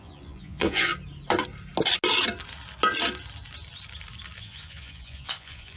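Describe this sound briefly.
Metal spatula scraping and knocking against a wok while chicken gizzards and ginger are stir-fried, with faint sizzling between strokes.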